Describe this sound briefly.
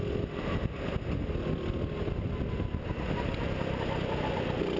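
Go-kart engine running at racing speed, heard from on board over a steady noise of the ride.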